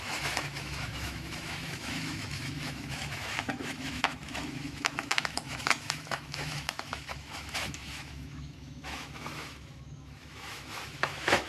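Black plastic bubble wrap and tape being torn and pulled off a fishing-rod parcel: continuous crinkling and crackling, with sharper, louder crackles in the middle and near the end.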